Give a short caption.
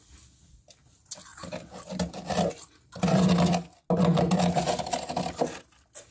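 Crunching of thin, flaky freezer frost, close to the microphone.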